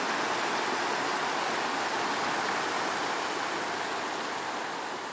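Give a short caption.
Shallow rapids rushing over stones in a cobblestone-lined stream channel.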